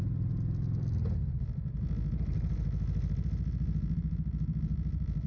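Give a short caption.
Kawasaki Vulcan motorcycle engine running steadily under way.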